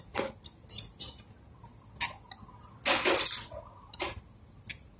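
Feeler gauge blade clicking and scraping metal on metal as it is slid and wiggled between a camshaft lobe and a valve tappet to check valve clearance: irregular light ticks, with a longer, louder scrape about three seconds in.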